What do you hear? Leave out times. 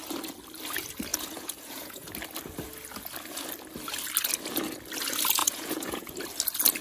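Wet tie-dyed fabric being squeezed and moved around by a gloved hand in a bucket of dye water: irregular sloshing and trickling of water with small wet squelches.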